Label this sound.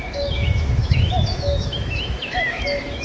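songbirds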